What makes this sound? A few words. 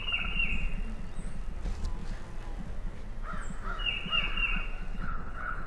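turkey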